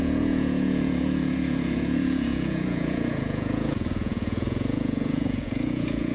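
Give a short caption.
Dirt bike engine running continuously at low to middling revs, its pitch wavering up and down with the throttle.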